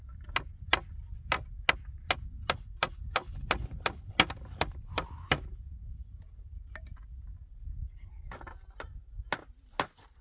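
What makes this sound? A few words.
wood strikes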